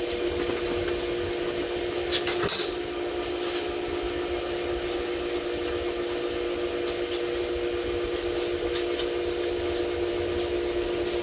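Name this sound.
workshop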